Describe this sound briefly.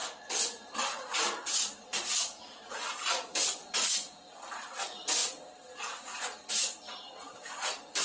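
Hand plastering trowel scraping skim coat across a concrete ceiling.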